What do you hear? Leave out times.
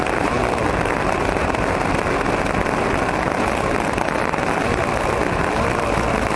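OS .40 glow engine of an RC model plane running at a steady speed, heard as a dense, rough buzz through the small microphone of a camera mounted under the plane.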